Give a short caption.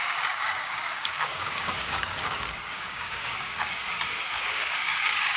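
Brick-built toy freight train running on plastic track over a wooden floor, its wheels clattering and clicking steadily over the rails and joints. The sound swells several times as the train comes close and fades as it moves off.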